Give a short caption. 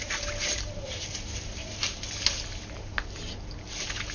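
Mute swan feeding at the water's edge: irregular small splashes, drips and clicks as its bill dips into the water and works among dead reeds. A faint steady low rumble lies underneath.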